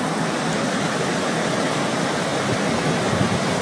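Flash floodwater rushing down a street in a fast torrent around parked cars: a steady, even rushing noise.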